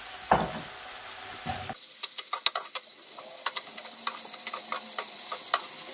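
Raw chicken strips sizzling in hot oil with spring onions and garlic in a non-stick frying pan. A wooden spoon stirs them, tapping and scraping against the pan in many quick clicks, with one louder thump about half a second in.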